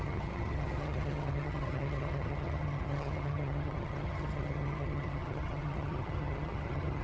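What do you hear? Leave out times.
Steady cabin noise inside a 500 Series Shinkansen car: a continuous low rumble of the running train, with a faint steady high tone.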